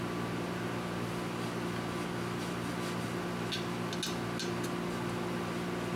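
A steady machine hum, with a few light clicks between three and a half and four and a half seconds in as a power cord is worked through a grommet in the fan's base plate.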